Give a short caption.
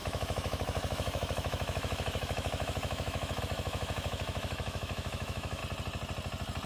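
Single-cylinder diesel engine of a walk-behind power tiller running steadily under working load in a flooded paddy, with an even, fast firing beat.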